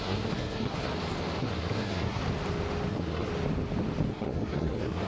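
Wind buffeting the microphone over the running of a motor cruiser underway on a canal, with water along the hull. The buffeting grows heavier and more uneven in the second half.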